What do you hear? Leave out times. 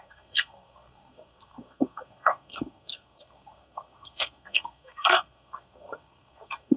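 Close-miked eating sounds of someone chewing barbecue pork baby back ribs: irregular wet clicks and mouth smacks.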